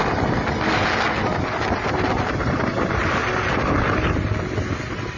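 Wind buffeting the microphone in uneven gusts, over the wash of breaking surf.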